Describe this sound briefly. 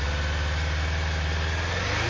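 Honda CB750's inline-four engine idling through its chrome exhaust and blipped up and back down several times.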